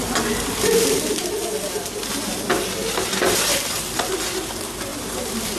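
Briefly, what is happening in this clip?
Meat sizzling as it sears in a hot stainless steel frying pan. The sizzle swells a few times, and metal tongs clatter against the pan as the meat is moved.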